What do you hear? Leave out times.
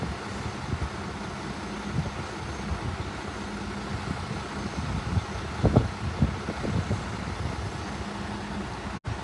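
A vehicle engine idling steadily with a constant low hum.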